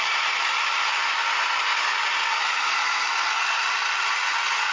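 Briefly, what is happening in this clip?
Battery-powered 1950s Nomura Radar Robot tin toy's electric motor and gear train running its walking mechanism, a steady mechanical whirr with a ratcheting clatter.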